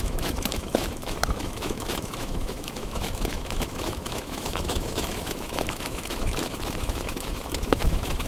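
Hoofbeats of a harness horse and the running of its jog cart over the track, heard as irregular clicks under steady wind rumbling on the microphone.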